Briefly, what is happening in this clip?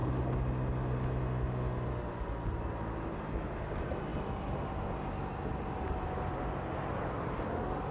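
Small scooter engine pulling away.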